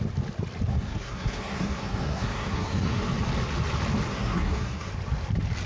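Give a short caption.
Wind gusting on the microphone over a steady rush of water along a sailboat's hull as it moves under sail.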